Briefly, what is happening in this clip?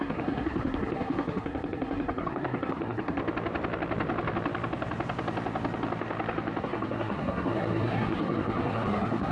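Bell 212 medium helicopter with the single-engine Eagle Single conversion running at close range, its two-bladed main rotor beating steadily over the turbine's hum as it swoops in and settles into a low hover.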